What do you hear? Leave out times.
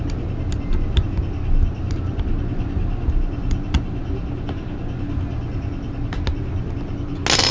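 Small metal clicks and ticks of a 2.5 mm Allen key turning screws on a 3D printer frame, scattered and irregular, over a faint steady hum.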